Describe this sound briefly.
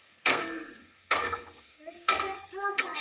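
A flat metal spatula scraping and stirring a green chili-ginger paste in a metal kadhai.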